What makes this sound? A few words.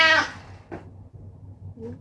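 cat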